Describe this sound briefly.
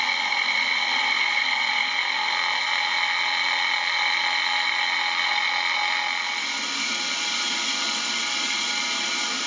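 CNC router spindle running with a small cutter machining a cast aluminium bracket: a steady, high-pitched whine over the noise of the cut.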